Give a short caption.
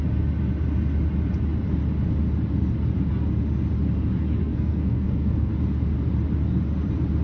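Jet airliner cabin noise heard from a window seat: a steady, deep rumble of the engines and rushing air during the climb after takeoff.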